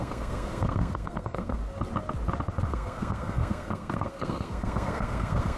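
Open cooking fire crackling with many rapid sharp pops, over a low steady rumble.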